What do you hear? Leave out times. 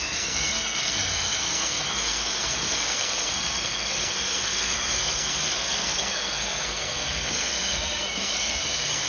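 Paint sprayer hissing steadily as paint is sprayed onto bare drywall, with a steady high whine under the hiss. The hiss drops briefly a few times as the spray gun's trigger is let off.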